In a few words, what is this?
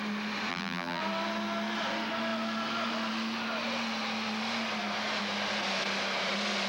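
tractor engine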